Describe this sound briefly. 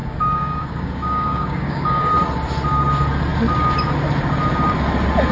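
Fire engine reversing.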